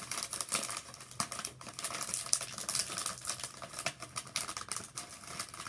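Foil potato chip bag crinkling and crackling as it is handled and pulled open, a dense run of sharp crackles.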